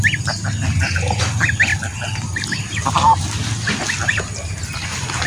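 A flock of white domestic geese foraging and giving scattered short, soft calls, with a couple of brief harsher honks, over a low steady rumble.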